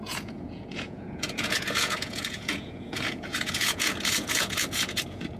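Someone chewing crunchy fried food close to the microphone, in two bouts of crackly crunching.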